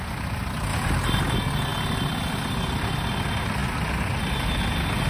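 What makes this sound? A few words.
tractor engine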